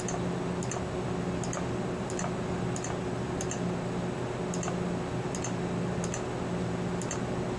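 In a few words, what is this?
computer mouse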